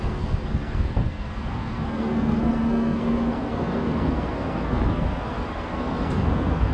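Wind buffeting the camera microphone: a steady, gusty low rumble. A faint motor-like hum sits underneath, clearest a little after the middle.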